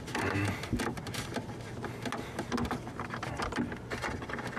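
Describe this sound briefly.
Screwdriver backing out T20 Torx screws inside a car's plastic dashboard. Irregular small clicks and scrapes of the metal bit and the plastic trim come and go throughout.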